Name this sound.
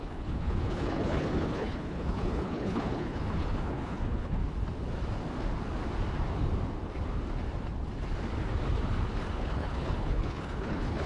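ocean waves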